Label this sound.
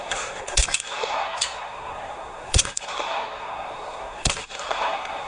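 pistol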